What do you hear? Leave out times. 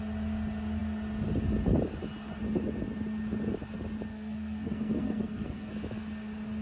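Garbage truck engines idling under a steady hydraulic whine as a mini garbage truck's tipping hopper body is lowered from dumping into a rear loader.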